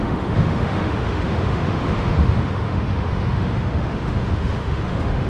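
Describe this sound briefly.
Ocean surf breaking over rocks at the water's edge, a steady rush of noise, with wind buffeting the microphone.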